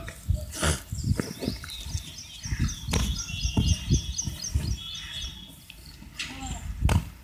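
Outdoor ambience: a fluctuating low rumble of wind on the microphone, three sharp clicks, and a run of evenly repeated high chirps in the middle.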